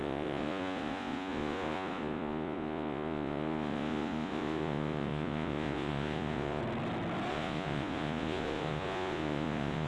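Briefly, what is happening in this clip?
Vintage Camaro and Mustang race cars driving past one after another, their engines running loud throughout.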